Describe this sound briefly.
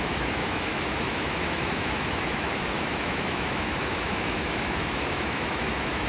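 Steady rush of falling water from a waterfall.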